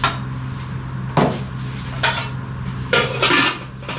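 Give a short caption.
Dishes being handled at a stainless-steel sink: a ceramic bowl and a metal pot knock and clatter in scattered clinks.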